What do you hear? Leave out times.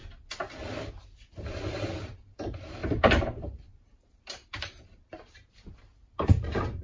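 Wooden trim being pried off an old wooden light box with a small flat bar: irregular knocks, clatters and creaks of wood and brad nails giving way.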